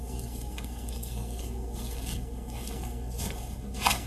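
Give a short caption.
A fork scraping the strands out of a roasted spaghetti squash half.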